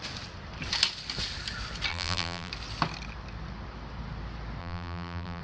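Handling noises of a rider taking off a motorcycle helmet while sitting on a parked small motorbike: a few sharp clicks and knocks with rustling of riding gear in the first half, over a low steady hum.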